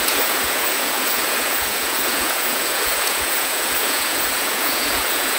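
Steady outdoor river ambience: an even hiss of running water, with a faint steady high insect whine above it.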